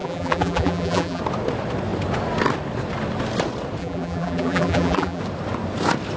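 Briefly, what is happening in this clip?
Tennis ball struck back and forth with racquets in a rally on a grass court.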